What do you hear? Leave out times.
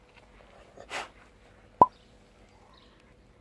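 Akita dog sneezing.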